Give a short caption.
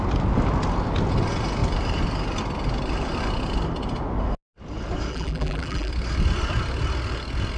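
Steady wind rush and tyre noise from a bicycle being ridden at speed, picked up by an action camera's microphone.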